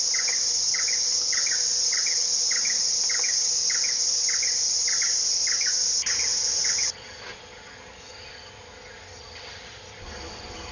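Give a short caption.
A steady, loud, high-pitched shrill of forest insects.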